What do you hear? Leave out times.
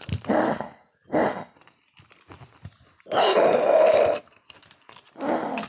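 A person's voice imitating big cats fighting: about six short, rough growls and roars.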